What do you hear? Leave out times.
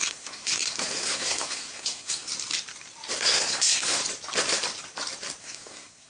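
Popcorn being crunched and chewed, in irregular bursts.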